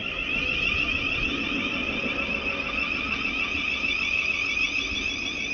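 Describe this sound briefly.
Siemens Class 700 Thameslink electric train moving slowly past the platform, its electrics giving a steady high whine that sinks slightly in pitch, over a low rumble.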